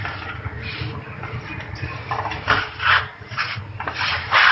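Hands working dry rice flour in a steel plate: soft rustling and scraping of fingers through the flour against the metal, in a few short strokes, the loudest near the end, over a low steady hum.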